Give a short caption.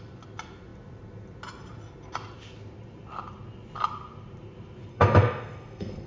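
Stainless steel blade discs and the steel cylinder of a vegetable slicer clinking against each other as a disc is fitted and the parts are handled: about six separate metallic clinks with a short ring.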